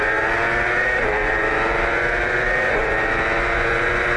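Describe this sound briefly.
2008 Yamaha R6's inline-four engine, recorded onboard.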